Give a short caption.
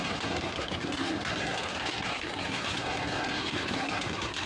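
Pigeons being let out of a rooftop loft.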